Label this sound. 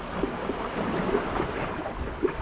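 wind and water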